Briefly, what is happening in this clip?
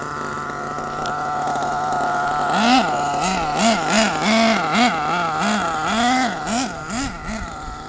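Radio-controlled monster truck's motor running at a steady pitch.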